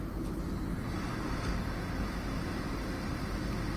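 Steady hiss of air from a hot air rework station blowing over a phone logic board to melt the solder under a small component, after a small click at the start.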